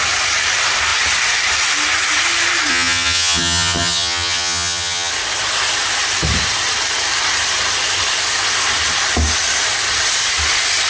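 Minced meat sizzling in hot oil in a frying pan while a spatula breaks it up and stirs it, with a few knocks of the spatula against the pan.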